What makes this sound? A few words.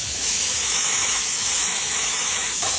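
spray gun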